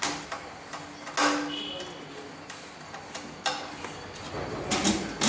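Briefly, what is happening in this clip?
Sheet-steel side panel of an inverter cabinet being pushed into place and a screwdriver working at its screw: about six sharp metallic knocks and clicks, one ringing briefly.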